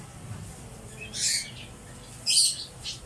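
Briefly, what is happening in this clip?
Stitching thread pulled by hand through a white sneaker's rubber sole, with short high rasps at irregular intervals, about eight of them.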